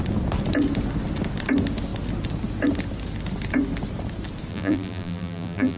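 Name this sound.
clock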